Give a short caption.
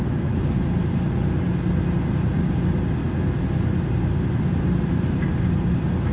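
Steady low machinery hum with a few faint steady tones over it, unchanging throughout, typical of a ship's running generators and engine-room machinery heard on deck.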